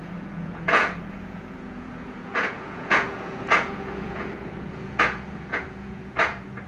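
A bundle of freshly made incense sticks knocked end-down against the machine's metal tray about seven times at an uneven pace to line up the ends, the first knock the loudest. Under the knocks runs the steady hum of the incense-making machine's motor.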